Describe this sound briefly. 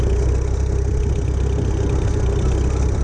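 Farmall tractor engine running steadily, heard close up from on the tractor as it drives along.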